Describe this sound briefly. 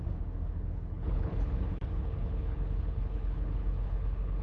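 Steady low drone of a small car ferry's engine.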